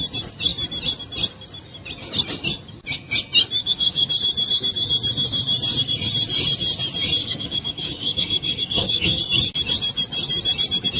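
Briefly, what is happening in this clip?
Female ultramarine grosbeak (azulão) calling.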